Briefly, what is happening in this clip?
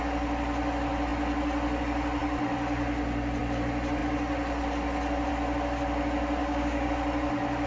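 Simulated CNC lathe machining sound, a steady loud machine drone with a few steady tones over a deep rumble, played while the internal grooving cycle runs.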